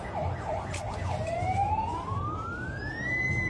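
Emergency vehicle siren in fast up-and-down yelps, switching to one long rising wail that climbs high, levels off and cuts out near the end.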